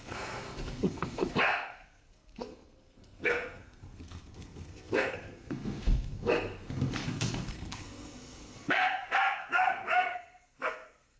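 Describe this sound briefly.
Young beagle puppy barking repeatedly.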